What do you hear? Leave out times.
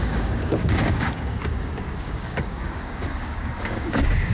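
Steady low hum of an idling van.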